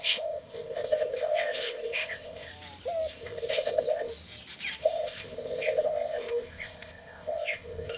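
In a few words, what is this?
dove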